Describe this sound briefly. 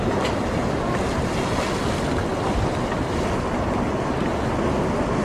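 Steady rushing of wind and surging tsunami water.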